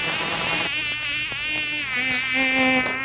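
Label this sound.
grinder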